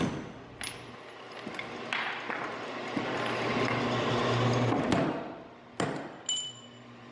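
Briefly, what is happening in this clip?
Power hammer landing single, irregular blows on a hot double-bit axe head held in tongs, each a sharp metallic strike with a ringing clink from the steel and tongs.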